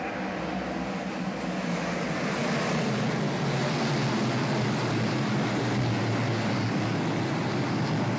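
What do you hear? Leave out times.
A field of DIRT Big Block Modified race cars with big-block V8 engines racing at speed, a dense, unbroken wall of engine noise.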